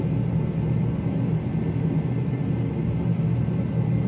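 Steady low drone of running machinery, even and unchanging.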